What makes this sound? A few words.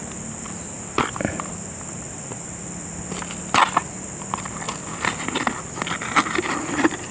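packaging tape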